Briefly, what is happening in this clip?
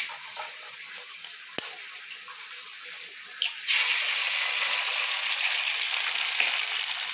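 An egg frying in a hot aluminium frying pan.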